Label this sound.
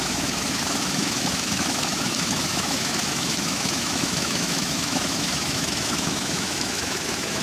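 flowing water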